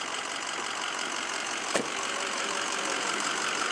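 A vehicle engine idling steadily, with a single sharp click about two seconds in.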